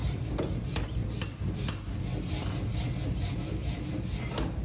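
Forging machinery running with a steady low drone, over which come sharp metallic clicks about twice a second, pausing in the middle, and short high chirps.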